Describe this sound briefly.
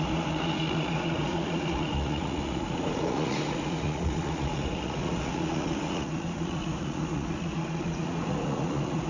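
A steady engine drone.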